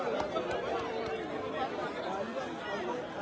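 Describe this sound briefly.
Crowd chatter: many people talking and calling out at once, close around the microphone, with no single voice standing out.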